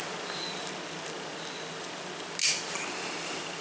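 A pipe lighter clicks once, sharp and loud, a little under two and a half seconds in, while a briar pipe is lit over faint room tone; a faint thin high tone follows the click.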